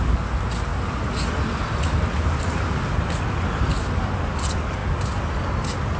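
Steady low outdoor rumble, typical of street traffic, with light footsteps of someone walking on paving, about one and a half steps a second.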